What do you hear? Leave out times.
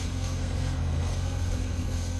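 Dodge Challenger Scat Pack's 6.4-litre Hemi V8 idling steadily with its mufflers removed (muffler delete), a low, even exhaust note.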